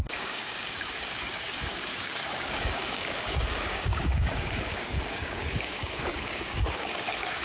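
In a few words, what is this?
creek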